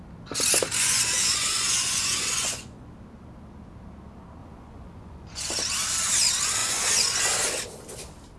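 Drive motors and gearing of a small 3D-printed Juno robot car whirring in two bursts of about two seconds each as it drives and turns.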